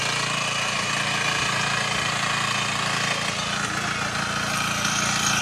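Small engine of a walk-behind mini tiller (rotary cultivator) running steadily.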